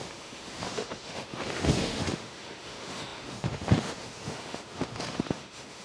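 Shiny nylon puffer jacket rustling and crinkling as it is pulled on and settled over the shoulders, close against a clip-on microphone. Louder swishes come about one and a half and about three and a half seconds in.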